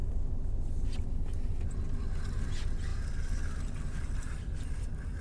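Steady low rumble on a small boat at sea, with a faint wavering whine from about two seconds in and a few light clicks.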